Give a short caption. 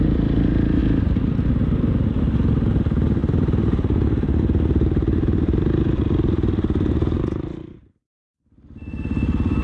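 Husqvarna FC 450 dirt bike's single-cylinder four-stroke engine running under way, muffled, with no sharp top end.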